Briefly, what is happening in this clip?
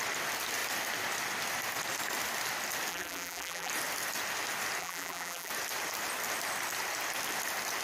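Water dripping and trickling down a moss-covered timber crib wall.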